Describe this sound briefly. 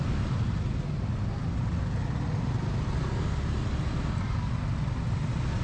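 Steady street traffic noise with a strong low rumble.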